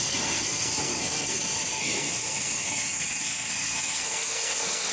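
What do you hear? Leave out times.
Several snowmobile engines running at once, a steady mechanical drone with no single machine standing out.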